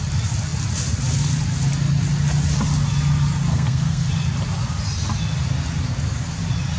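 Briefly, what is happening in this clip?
A steady low motor hum, like an engine running, with a faint hiss above it.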